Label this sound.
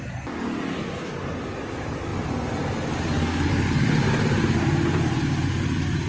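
vehicle engine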